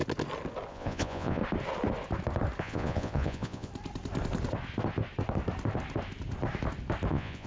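Paintball markers firing rapid strings of shots, many a second. The densest run comes right at the start, and more strings follow throughout.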